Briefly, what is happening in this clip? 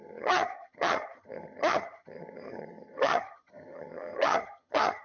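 A large dog barking insistently, a fast run of loud, sharp barks, with drawn-out vocal sounds of wavering pitch between them.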